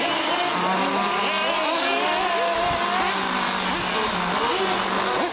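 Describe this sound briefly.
Several nitro-powered Associated SC8 1/8-scale RC short-course trucks running on the track, their small engines revving up and dropping back over and over as they race and pass one another.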